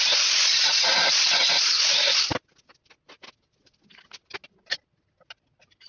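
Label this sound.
angle grinder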